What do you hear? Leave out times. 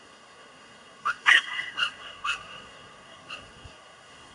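A dog yipping.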